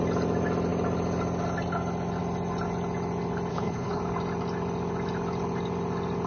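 AquaTru Carafe reverse osmosis purifier's pump running with a steady hum as it pushes tap water through the filters during a filtration cycle.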